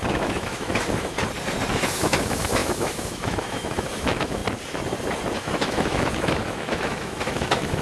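Steam-hauled train rolling along, with the steady clatter of wheels over rail joints and a brief hiss about one and a half seconds in. The locomotive is a 1910-built 2-6-0.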